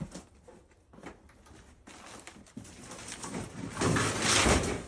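Cardboard moving box being hauled out of piled clutter: a couple of light knocks, then rustling and scraping that builds to a loud scrape of cardboard against other items about four seconds in.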